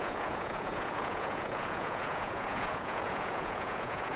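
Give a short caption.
Steady rushing wind noise on the microphone while riding a motorcycle, with road noise beneath it and no pitch changes or breaks.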